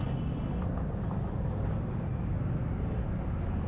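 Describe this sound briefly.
Vehicle horns honking in slow night traffic over the steady low rumble of a motorcycle ride.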